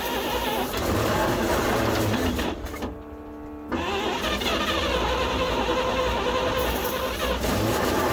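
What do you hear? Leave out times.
Early-1950s GMC truck engine cranking over on its starter in a first attempt to start it after decades parked, the engine having only just been freed from seizure.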